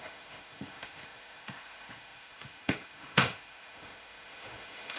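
Plastic K'nex pieces being handled on a wooden tabletop: a few light clicks, then two sharp clicks about half a second apart midway, and a soft rustle near the end.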